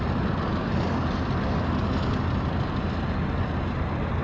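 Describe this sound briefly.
Steady in-cabin road and wind rumble of an Opel car cruising at highway speed, with a few brief whooshes spread through it.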